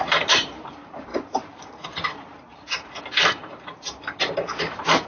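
Light clicks and taps of hand tools and metal parts being handled at uneven intervals, a dozen or so, the sharpest about five seconds in.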